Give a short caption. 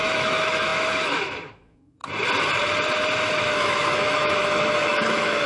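Electric food processor running, grinding raw chicken mince with spices into a smooth paste.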